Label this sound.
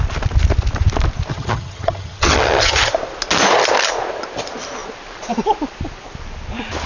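shotgun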